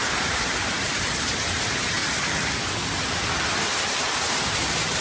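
Heavy typhoon rain pouring down, a steady even hiss.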